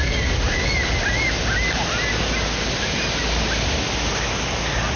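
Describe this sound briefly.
Steady wind buffeting the microphone, with a low rumble.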